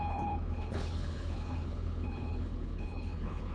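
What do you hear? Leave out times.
Inside TEC tram 7416: a steady low hum from the tram's equipment.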